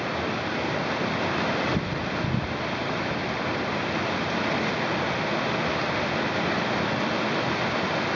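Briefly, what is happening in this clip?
Hailstorm: hail and heavy rain pelting down on the ground, roofs and driveway in a dense, steady rush.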